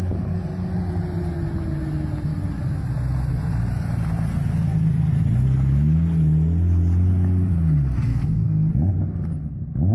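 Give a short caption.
BMW M5 drifting: the engine revs rise and fall as the car slides on loose dirt.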